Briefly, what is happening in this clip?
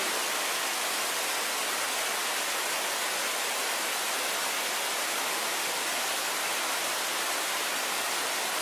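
Waterfall cascading over rock into a pool: a steady, unbroken rush of falling water.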